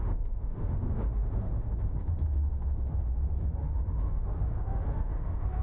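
Rimac Nevera's electric motors whining inside the cabin over a heavy road and tyre rumble, the whine rising steadily in pitch over the last couple of seconds as the car picks up speed.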